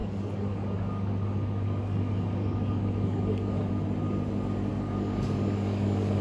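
Steady low machine hum with a faint thin whine above it.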